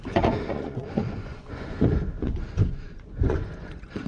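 Water sloshing and splashing against the side of a small boat in irregular slaps, as a hooked bluefin tuna is held at the hull.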